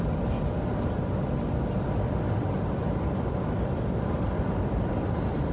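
Steady low rumble of an idling vehicle, with a few faint clicks near the start as lug nuts are threaded by hand onto the wheel studs.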